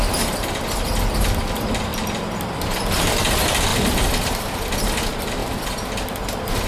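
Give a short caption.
Mercedes-Benz Citaro C2 Ü hybrid city bus driving, heard from inside the cabin. The drivetrain with its Voith automatic gearbox gives a low rumble and a steady hum, while interior fittings click and knock now and then.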